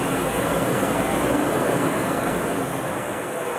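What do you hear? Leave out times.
Steady, loud machinery noise on an offshore drilling rig's drill floor.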